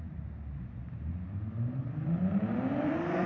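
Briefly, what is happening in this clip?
Audi B5 S4's 2.7-litre twin-turbo V6 accelerating hard from a launch.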